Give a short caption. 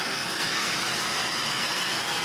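Model railway train running on the track: a continuous mechanical rattle of wheels over the rails with the electric motor's whine.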